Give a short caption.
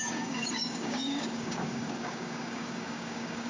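Heavy diesel machinery running steadily with a constant low hum.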